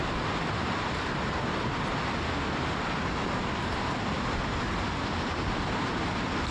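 Steady, even rushing of the fast-flowing Kali (Mahakali) river, with a brief knock just after the start.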